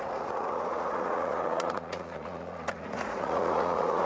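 Skateboard wheels rolling over rough asphalt: a steady gritty rumble, briefly quieter about two seconds in, with a few sharp clicks as the wheels hit cracks or grit.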